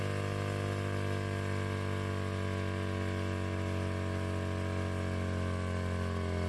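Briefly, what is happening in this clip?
Harley-Davidson V-twin engine held at high revs during a rear-tire burnout.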